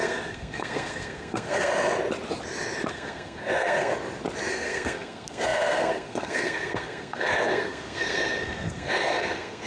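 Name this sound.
breathing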